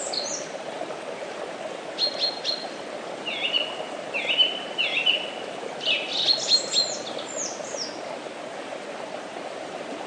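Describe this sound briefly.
Several birds chirping and calling at intervals over a steady wash of flowing water.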